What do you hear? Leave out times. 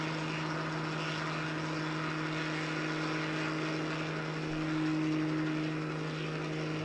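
Helicopter engine and rotor drone heard from inside the cabin in flight.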